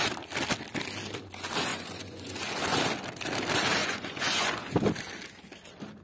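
Newspaper masking being torn off and crumpled after spray painting, in irregular rustling, crackling bursts that fade out over the last second or so.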